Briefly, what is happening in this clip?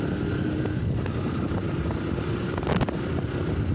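Small motorcycle engine running at riding speed, heard from the bike itself, with wind noise on the microphone.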